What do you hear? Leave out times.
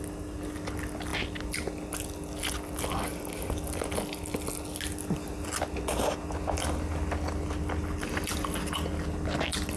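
Close-miked eating: crunching bites and chewing of saucy fried chicken, with many sharp crunches spread through. A faint steady hum runs underneath.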